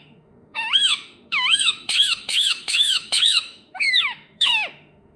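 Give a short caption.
Rose-ringed (Indian ringneck) parakeet squawking.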